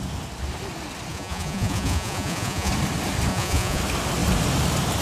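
Torrential rain pouring down onto a wooden deck and garden, a dense steady hiss that grows gradually louder.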